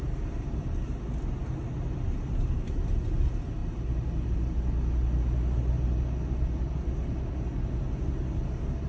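Steady low rumble of a car driving at street speed, heard from inside the cabin: engine and tyre noise.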